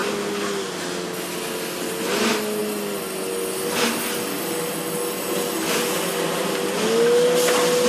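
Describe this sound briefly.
Boom boat engine running hard with a steady whine.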